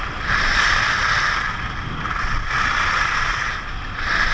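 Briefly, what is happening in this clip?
Skis running down a groomed piste, their edges scraping the snow, with wind rushing over an action camera's microphone.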